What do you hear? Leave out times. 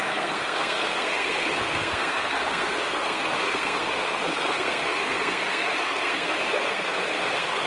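Shallow stream flowing over rocks and riffles: a steady rush of water.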